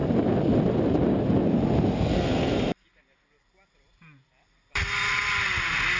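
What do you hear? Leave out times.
Racing kart engine heard from the onboard camera, its pitch rising and falling as the throttle opens and closes through the corners.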